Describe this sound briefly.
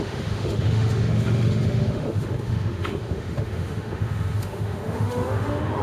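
Motorcycle engines running, with a steady low rumble.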